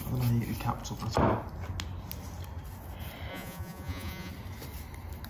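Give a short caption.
A screwdriver blade prying and scraping old rubber seals off fuel injectors, handled in rubber gloves: a handful of sharp clicks and snaps with a short scrape in between.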